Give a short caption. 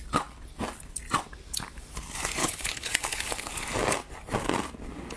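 Close-miked eating of shaved ice topped with passion fruit: a steady run of crisp crunches and chewing clicks, with a few longer crunchy scrapes as a spoon digs into the ice.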